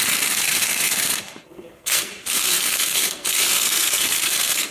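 Pneumatic impact wrench hammering in four bursts with short pauses between them, tightening the bolts that hold the new front wheel hub to the steering knuckle.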